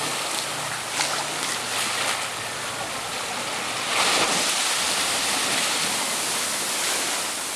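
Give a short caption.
Small sea waves washing onto the beach.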